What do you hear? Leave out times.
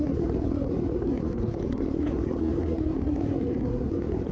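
Dirt bike engine running at a steady, low speed while the bike rolls along a rough dirt trail, heard from on board, with a few light clicks from the bike over bumps.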